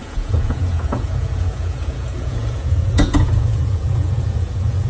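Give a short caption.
A large metal cooking pot being moved across the stovetop to a smaller burner.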